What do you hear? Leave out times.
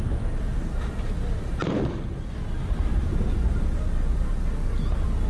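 Fireworks shells bursting.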